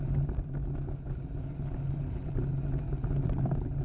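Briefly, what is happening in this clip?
Mountain bike rolling fast down a dirt trail: knobby tyres rumbling over gravel and wind rushing over the mount-held camera's microphone, with a steady low hum underneath.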